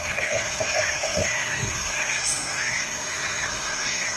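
Insects chirping in an even rhythm, about two chirps a second, over a faint steady high tone.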